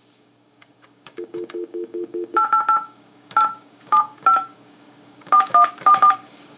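Telephone line: a few handset clicks, then a dial tone that comes in about six quick stuttering pulses. Touch-tone (DTMF) keypad beeps follow, each a short two-note tone, dialing a toll-free number in quick runs of several digits. A faint steady line hum runs underneath.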